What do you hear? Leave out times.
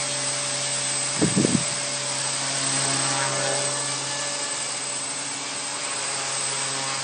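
Align T-Rex 250 electric RC helicopter flying: a steady motor whine and rotor hum that swells and fades as it moves.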